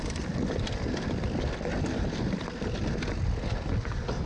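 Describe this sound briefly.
Mountain bike riding over a dirt singletrack: knobbly tyres rolling on leaf-covered dirt with a steady rumble, and frequent small knocks and rattles from the bike as it rides over bumps and roots.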